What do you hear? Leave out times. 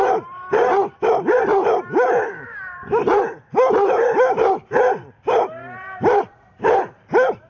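A pack of basset hounds barking and baying over one another.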